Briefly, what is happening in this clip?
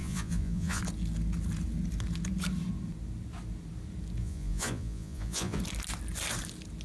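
Glossy slime being squeezed, stretched and folded by hand.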